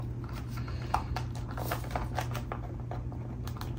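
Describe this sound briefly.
Small plastic clicks, taps and some rustling from action figures and their weapons being handled and pressed onto a sculpted plastic display base, over a faint steady low hum.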